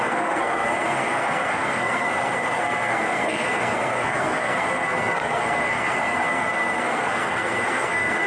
224台灣新北市瑞芳區大埔路錢龍新城 - Silence community
place:
Where I live with my wife, people here is nice; the main street 大埔路(Da-pu Rd.) have most stores which provide our living, includes post office and 7-11.
But the site I take this recording, which is my rented house, doesn't have any stores in the community, and very, very quiet, that you can heard it from the recording I take.
recording:
Almost soundless, you can say, for myself, I can heard a weaken bird's call at the mountain side in the background when I taking this recording.
situation:
A carless night, and none is outside, everybody nearby is staying home doing their business, which is TV watching, or net-surfing through the smart phone.
臺灣, September 2022